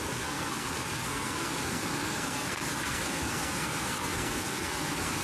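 Steady rushing of water from a rocky brook, an even hiss with no distinct events, broken by a brief dropout near the end.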